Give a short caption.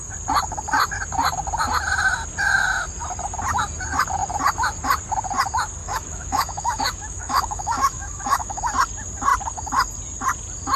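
White-breasted waterhen calling.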